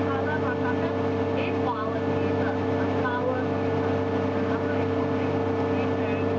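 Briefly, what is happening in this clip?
A DUKW amphibious vehicle's engine running steadily while the vehicle cruises afloat: a constant, even drone with a strong hum.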